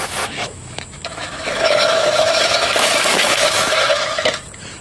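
Hand-push reel lawnmower cutting grass. A few clicks and rustles come first, then a steady whirring clatter of the spinning cylinder blades for about two and a half seconds, which stops about a second before the end. Crickets chirp steadily underneath.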